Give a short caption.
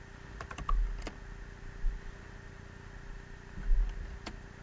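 Scattered clicks and taps from a computer keyboard and mouse, with a few low thumps, over a steady faint hum.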